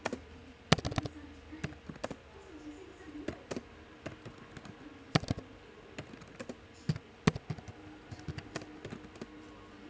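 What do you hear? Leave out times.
Typing on a computer keyboard: irregular key clicks at an uneven pace, some strokes noticeably louder than others.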